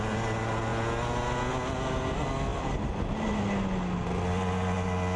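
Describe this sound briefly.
Go-kart engine running hard under the onboard camera, its pitch repeatedly dropping and climbing again as the kart slows for corners and accelerates out of them, with a hiss of wind and tyre noise underneath.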